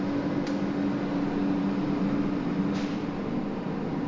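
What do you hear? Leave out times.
A steady mechanical hum and whir with a low drone, broken by a few sharp clicks.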